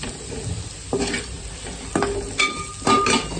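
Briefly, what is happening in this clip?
Steel spoon stirring and scraping diced potatoes in a metal pot over a faint steady frying sizzle.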